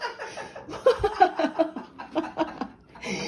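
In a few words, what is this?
laughter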